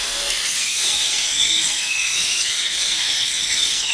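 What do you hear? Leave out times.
Angle grinder grinding the cut edge of a branch hole in a steel pipe, deburring it before welding.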